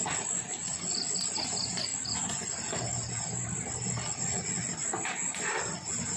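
Insects trilling steadily at a high pitch, with a second insect chirping in a quick run of pulses about half a second in, and a few faint clicks. The sound cuts out abruptly for a moment near the end.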